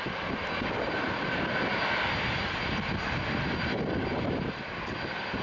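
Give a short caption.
Boeing 737-800's CFM56 jet engines running as the airliner rolls out along the runway after landing: a loud, steady rumble with a faint high whine over it.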